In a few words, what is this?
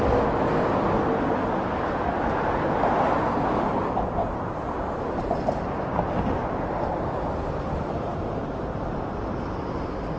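road traffic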